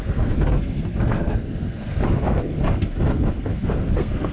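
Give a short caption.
Wind buffeting an action camera's microphone while skiing downhill, a loud steady rumble.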